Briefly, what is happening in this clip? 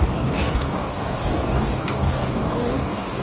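Domestic pigeons cooing faintly over a steady low rumble.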